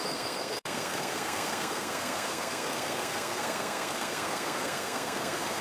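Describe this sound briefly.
A rocky forest stream rushing over stones in small rapids, a steady wash of water.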